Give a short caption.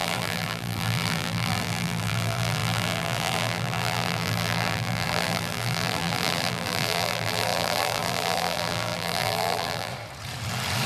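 Several V8 demolition derby cars running at once, their engines revving up and down over a heavy low rumble.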